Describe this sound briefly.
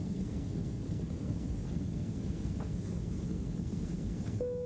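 Airliner cabin noise during descent: the steady low rumble of the engines and airflow past the fuselage, heard from a window seat.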